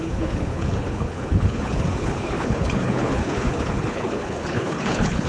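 Wind buffeting the microphone over sea water washing among shoreline rocks, a rough steady rumble that drops off sharply near the end.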